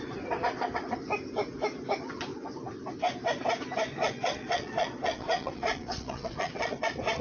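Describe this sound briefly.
Backyard flock of Rhode Island Red, Black Australorp and Brahma chickens clucking continuously in short repeated calls.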